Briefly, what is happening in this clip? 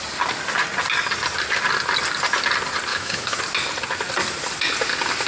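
A cylinder liner puller and metal tools being handled on an engine block: scattered sharp metallic clicks and clinks.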